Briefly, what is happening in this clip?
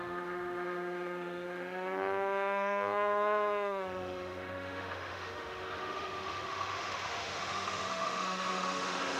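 Engine and propeller of a 123-inch AJ Laser radio-controlled aerobatic plane flying overhead, the pitch rising and falling with throttle through its manoeuvres.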